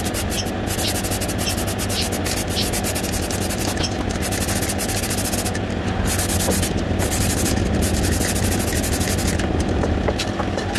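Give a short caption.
Aerosol spray can hissing as paint is sprayed onto a wheel rim, in long bursts with a few short pauses and occasional sharp clicks.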